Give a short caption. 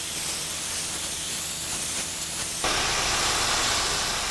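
Pressure-washer lance jet spraying onto wet Indian sandstone patio slabs, a steady hiss of high-pressure water stripping off slimy grime. The hiss changes abruptly a few times.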